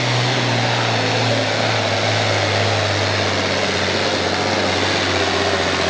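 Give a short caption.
International Harvester farm-stock tractor's diesel engine pulling a weight-transfer sled at full load down the track. Its note sinks slowly as the pull goes on.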